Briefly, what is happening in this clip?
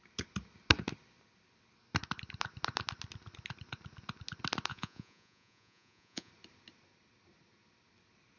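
Typing on a computer keyboard: a few separate sharp key taps.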